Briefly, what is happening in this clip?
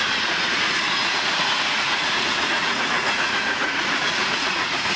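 Florida East Coast Railway freight cars rolling past at speed, a loud steady rush of wheels on rail with a high hiss.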